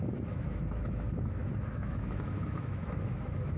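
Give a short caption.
Aerial fireworks bursting in a steady stream of booms and crackles, over a continuous low rumble.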